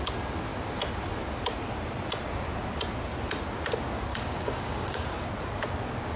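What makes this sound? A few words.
squirrel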